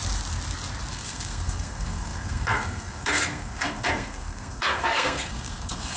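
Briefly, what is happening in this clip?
Metal spatulas scraping and chopping shredded hash browns on a Blackstone flat-top steel griddle.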